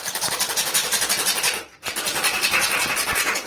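A hand file scraping the end of a white uPVC pipe fitting, a fast rasp in two runs with a short break about one and a half seconds in.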